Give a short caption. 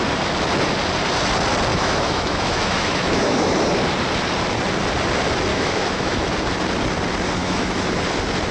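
1979 Century motorboat running at speed: a steady engine drone under a heavy rush of wind and water.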